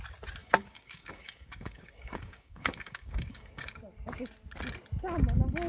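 Footsteps on a dirt forest path: a run of irregular soft clicks and crackles from the ground underfoot. A voice speaks briefly near the end.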